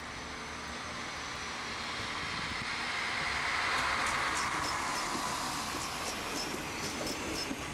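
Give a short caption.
A diesel railcar moving off through a station.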